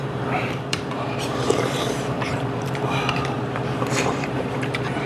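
Eating at the table: spoons clinking against earthenware soup bowls, with slurping and chewing of soup, over a steady low hum.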